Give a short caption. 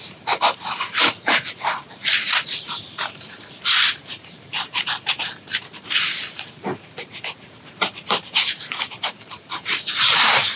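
Derwent Inktense watercolor pencil scratching faintly across mixed-media sketchbook paper in many short doodling strokes.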